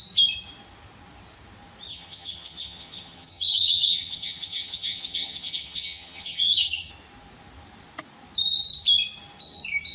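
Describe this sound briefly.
Male narcissus flycatcher singing from a perch.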